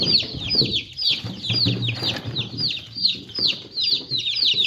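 A crowd of newly hatched chicks peeping continuously: a dense chorus of short, high, falling peeps, several a second and overlapping.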